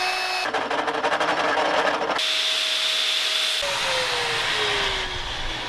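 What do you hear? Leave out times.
A string of short metal-shop tool sounds cut one after another.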